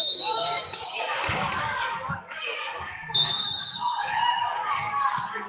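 A referee's whistle blown sharply to restart a wrestling bout, followed about three seconds later by a second, shorter and softer whistle. Around them, chatter echoes in a large hall and there are a few dull thuds.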